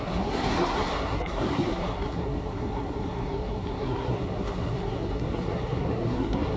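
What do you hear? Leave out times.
Sea waves washing against a rocky shore.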